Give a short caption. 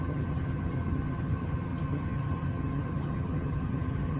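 Jet airliner cabin noise in flight: the low, steady rumble of the turbofan engines and airflow.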